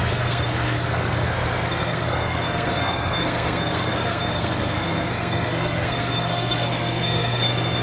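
Steady hum of machine-shop machinery running on electric motors: a low drone with a faint high whine over it, unchanging throughout.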